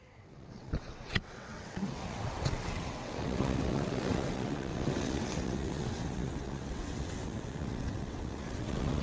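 Surf washing and breaking against the rocks of a jetty, with wind buffeting the microphone. A sudden drop in level just after the start builds back up, and two sharp clicks come about one and one and a half seconds in.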